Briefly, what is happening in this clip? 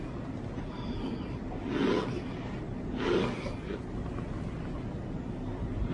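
Packed cornstarch crunching and squeaking as it is bitten and chewed, in about four short bursts, over a steady low hum.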